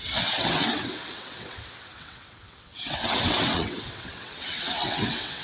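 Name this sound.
ocean waves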